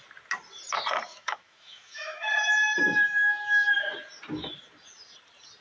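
A rooster crows once: a single pitched call of about two seconds, starting roughly two seconds in. Before it come a few sharp clicks and knocks.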